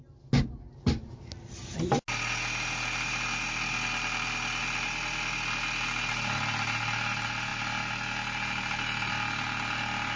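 A hammer tapping on a metal piano hinge on a plywood bed platform: a quick series of sharp taps, about two or three a second. Almost two seconds in it cuts to a steady engine-like hum.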